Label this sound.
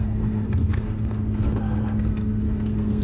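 fish flapping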